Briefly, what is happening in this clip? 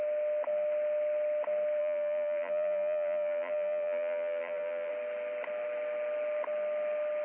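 WWV time signal station received on 5 MHz shortwave through a Tecsun PL-600 radio's speaker.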